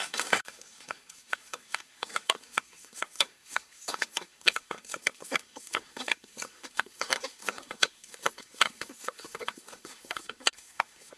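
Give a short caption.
Cleaver chopping carrot on a wooden chopping block.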